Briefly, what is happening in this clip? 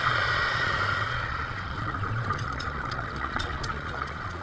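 Underwater ambience heard during a dive: a steady hiss with stretches of low rumbling, and a few sharp clicks scattered through it.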